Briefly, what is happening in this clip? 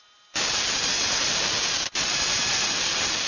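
Pneumatic needle scaler chattering as it knocks paint and rust scale off the cast-iron base of a Bridgeport milling machine.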